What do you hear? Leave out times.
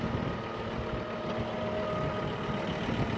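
John Deere 5075M tractor's four-cylinder diesel engine idling steadily.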